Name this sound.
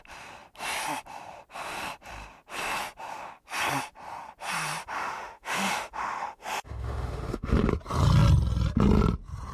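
wild animals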